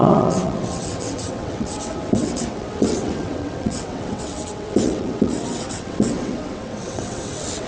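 Marker pen writing on a whiteboard: a handful of short, faint strokes spread over a few seconds as a word is written.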